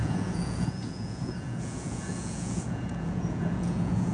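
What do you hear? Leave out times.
A train rolling past with its wheels squealing on the rails in high, wavering tones over a steady rumble.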